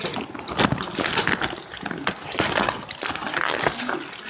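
Plastic tent sidewall sheet crinkling and rustling as it is handled close by, with scattered sharp clicks and scrapes.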